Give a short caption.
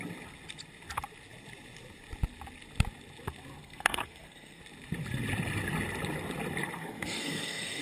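Scuba diver breathing through a regulator, heard underwater: hissing inhalations and rushing, gurgling bursts of exhaled bubbles a few times, with a few sharp clicks in between.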